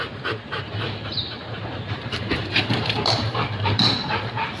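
Rottweiler panting in short, quick breaths, with a few sharper clicks in the second half.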